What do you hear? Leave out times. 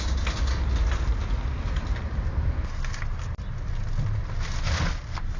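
A car driving, with a steady low rumble of engine and road noise.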